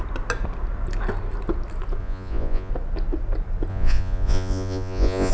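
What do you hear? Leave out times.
Close-miked eating: crunchy bites into a deep-fried breaded skewer and chewing, with many short crackly crunches and mouth clicks over a low steady hum.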